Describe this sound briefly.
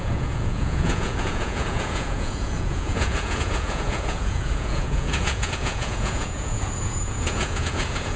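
Double-stack intermodal well cars rolling steadily past, their wheels clattering rhythmically over the track with a deep rumble. A few brief high wheel squeals come through along the way.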